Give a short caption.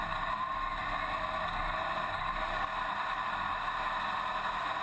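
Racing engine of a winged dirt-track modified running hard, heard loud from inside the cockpit. Its pitch dips and climbs again a few times as the car lifts off the throttle for the turns and drives back out of them.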